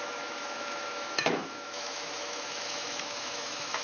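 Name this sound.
frying pan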